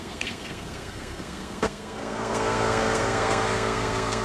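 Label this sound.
car engine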